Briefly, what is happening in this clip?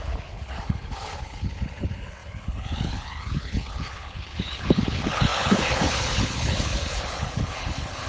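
An HSP radio-controlled buggy's motor whining as it drives across a sand dune, with wind gusting on the microphone.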